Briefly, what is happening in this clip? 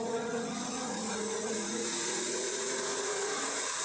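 2021 Porsche 911 Carrera 4S's twin-turbo flat-six pulling hard in third gear, its pitch rising steadily.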